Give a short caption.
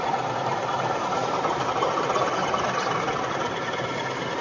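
Model diesel locomotive running slowly along a layout, giving a steady engine-like drone over the general background noise of an exhibition hall.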